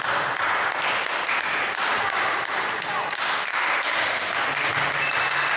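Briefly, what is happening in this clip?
Table tennis rally: the ball clicks sharply and repeatedly off rubber paddles and the table.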